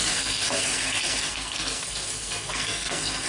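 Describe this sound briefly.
Fish pieces shallow-frying in hot oil in an iron pan, sizzling steadily with scattered small pops.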